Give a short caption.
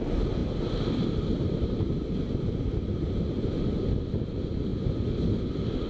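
Wind buffeting the microphone of a camera mounted on a moving motorcycle: a loud, steady rumble, with the motorcycle running underneath it.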